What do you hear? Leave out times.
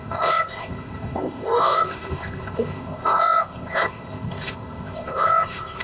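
Canada geese honking.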